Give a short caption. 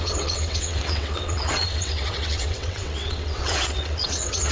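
Small songbirds calling in bare winter woodland.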